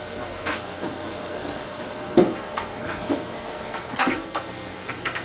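Scattered small knocks, clicks and rustles of objects being handled and moved about on a classroom desk, the loudest knock about two seconds in, over a faint steady hum.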